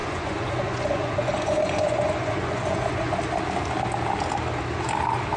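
Hot Arabic coffee (ghahwa) poured in a steady stream from a metal coffee pot through a fine mesh strainer into the vessel below. The pouring note rises in pitch as the vessel fills.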